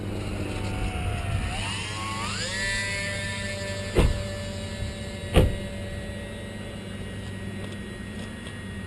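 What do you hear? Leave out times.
Whine of the RC plane's small 3000 Kv brushless electric motor and propeller in flight.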